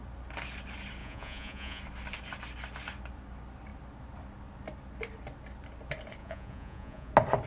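Sticky lint roller in use: a rapid run of rasping, tearing strokes for about three seconds, as an adhesive sheet is pulled off the roll. Then come a few light clicks and a sharp thump near the end, the loudest sound.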